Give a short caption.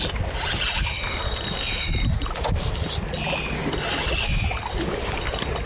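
Spinning reel being cranked against a hooked fish pulling on the bent rod, with wind buffeting the microphone.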